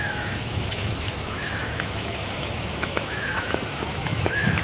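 Outdoor ambience of insects and birds: a steady high-pitched insect drone, with a bird's short rising-and-falling call repeated four times about every second and a half. A few light clicks and rustles, like footsteps on dry leaves, come in near the end.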